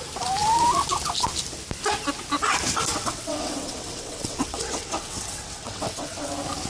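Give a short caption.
A flock of domestic chickens clucking softly and steadily.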